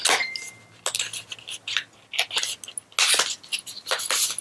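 A makeup palette and its packaging being handled and opened: an irregular run of small clicks, taps and crinkles. The sharpest is about a third of a second in, with a short ring after it, and another comes about three seconds in.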